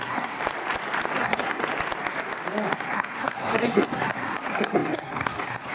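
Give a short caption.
Audience applause in an auditorium.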